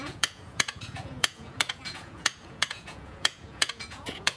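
Steady hammer blows, about three a second, each a sharp ringing strike, driving a hot tang into a wooden knife handle.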